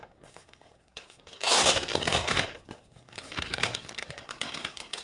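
Thin clear plastic wrap being ripped off a new laptop and crinkled in the hands: a loud tearing rush about one and a half seconds in, then irregular crackling crinkles.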